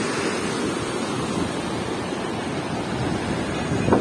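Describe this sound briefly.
Steady rush of the fast-flowing, whitewater Mur river through its rapids.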